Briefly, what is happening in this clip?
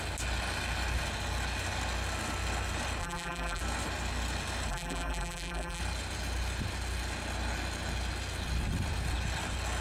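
Oxy-acetylene welding torch flame hissing and rumbling steadily while a steel frame joint is welded, with a few sharp clicks.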